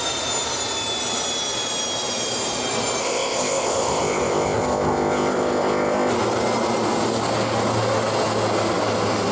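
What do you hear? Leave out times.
Bombardier Dash 8 Q400 turboprop engines at take-off power.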